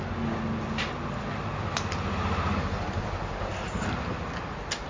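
Low, steady rumble of a motor vehicle engine running nearby, swelling about halfway through and easing off again, with a few light clicks.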